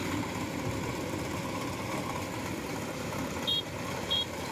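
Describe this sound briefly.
Kubota DC-93 rice combine harvester running steadily under load as it cuts and threshes rice, its diesel engine and threshing mechanism making a constant machine noise.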